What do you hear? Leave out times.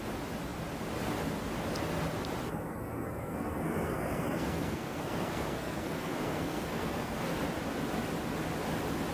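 Storm wind blowing across the microphone together with the rush of rough sea and waves breaking alongside a ship, a steady, dense noise. A faint steady low hum runs underneath.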